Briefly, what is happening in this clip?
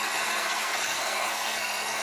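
Heat gun blowing steadily over wet poured resin, with a steady motor hum under the rush of air, working the white wave foam of a resin ocean piece.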